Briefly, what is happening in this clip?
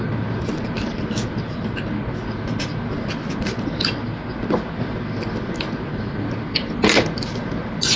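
Small clicks and scrapes of a knife working a piece of orange.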